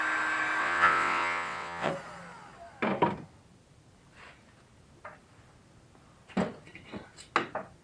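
A machine with a small motor running with a steady whir, switched off with a click about half a second in and winding down. Then scattered knocks and clatter of tools or wood being handled.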